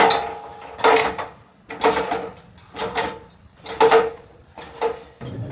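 Footsteps on the rungs of an aluminium ladder as a man climbs it: a clank about once a second, each followed by a short metallic ring.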